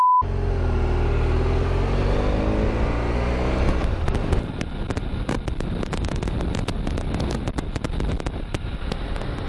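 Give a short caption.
BMW F800 GS Adventure motorcycle's parallel-twin engine running under way, with wind noise on the onboard microphone.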